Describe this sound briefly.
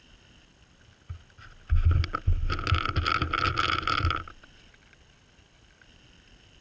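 Whitetail buck nosing the GoPro at close range.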